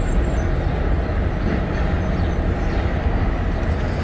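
A steady low rumble of vehicle noise, with no distinct events.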